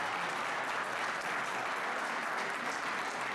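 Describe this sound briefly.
Audience applauding.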